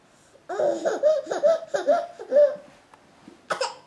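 A toddler laughing on the floor after tumbling head-first off a couch: a string of high-pitched laughs lasting about two seconds, then one short squeal near the end.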